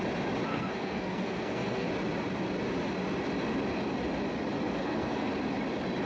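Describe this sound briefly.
Mixed freight train's cars rolling past close by: a steady, unbroken rumble and rattle of steel wheels on rail, with faint steady high ringing over it.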